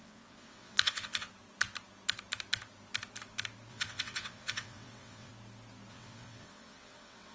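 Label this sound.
computer keyboard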